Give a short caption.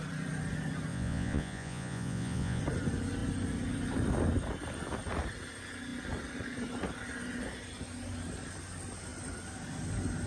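A fishing trawler's engine running with a steady low hum, with a few knocks from the catch and baskets being handled on deck.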